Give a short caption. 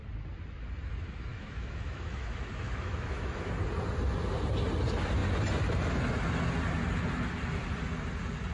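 EU07 electric locomotive running light through the station.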